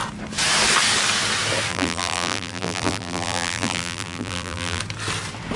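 Handling noise as someone shifts under a car with a handheld camera: a hissing scrape lasting about two seconds, then softer rustling and a few light knocks over a faint steady low hum.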